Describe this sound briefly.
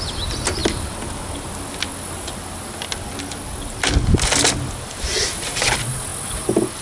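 Scattered clicks and light knocks of a fishing rod, reel and line being handled while weeds are picked off a drop-shot rig.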